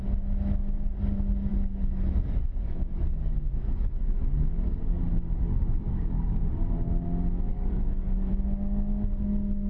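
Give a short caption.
Subaru Impreza's flat-four engine heard from inside the cabin at track speed, its note rising and falling over a heavy low rumble of road and wind noise.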